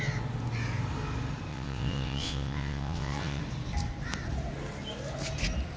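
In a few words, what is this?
animal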